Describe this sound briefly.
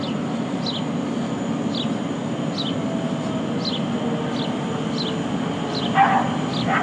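Class 345 electric multiple unit sounding its two-tone horn as it approaches the platform.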